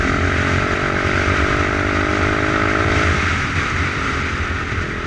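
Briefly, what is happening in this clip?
Stomp pit bike's 125cc Lifan single-cylinder four-stroke engine, a new engine being run in, pulling along a rough dirt track, its revs rising and falling with the throttle.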